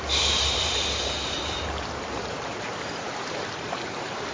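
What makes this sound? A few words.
breath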